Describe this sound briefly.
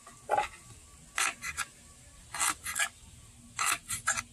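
Knife slicing fresh ginger on a wooden cutting board.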